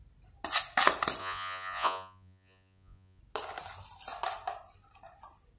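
Metal spoon scraping and clicking against a small bowl while scooping up crushed crumb topping, in two short spells about three seconds apart.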